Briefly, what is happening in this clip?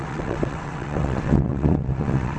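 Steady low hum of an idling engine, holding one pitch throughout.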